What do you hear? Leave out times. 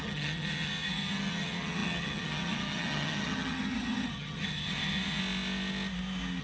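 Datsun 1200 rally car's swapped-in Nissan SR20VE four-cylinder engine at race pace, its note climbing and dropping again and again through gear changes and corners between about 4,000 and 6,000 rpm.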